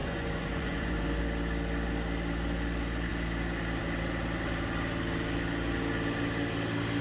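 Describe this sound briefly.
John Deere 2025R compact tractor's three-cylinder diesel engine running steadily at working speed.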